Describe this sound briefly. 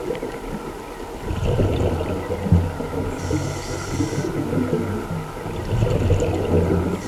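Scuba diver breathing through a regulator underwater, faint.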